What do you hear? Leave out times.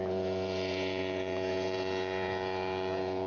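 Engine of a 40% scale radio-controlled Piper Pawnee model.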